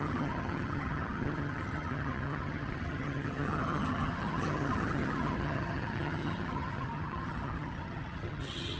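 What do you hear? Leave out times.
Busy street traffic: a steady rumble of passing cars and motorbikes.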